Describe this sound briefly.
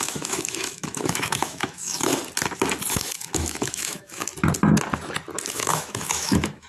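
Clear plastic packaging crinkling and tearing in irregular bursts as a boxed item is unwrapped by hand, with short pauses in the handling.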